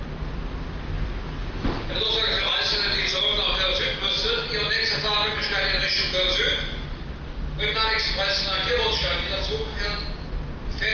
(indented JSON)
{
  "title": "cologne, stadtgarten, sbahn haltestelle",
  "date": "2008-05-02 15:47:00",
  "description": "stereofeldaufnahmen im september 07 mittags\nproject: klang raum garten/ sound in public spaces - in & outdoor nearfield recordings",
  "latitude": "50.94",
  "longitude": "6.93",
  "altitude": "55",
  "timezone": "Europe/Berlin"
}